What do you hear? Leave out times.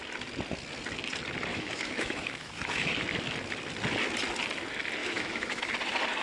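Mountain bike rolling down a dirt singletrail.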